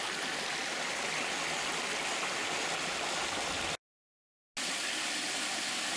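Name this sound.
waterfall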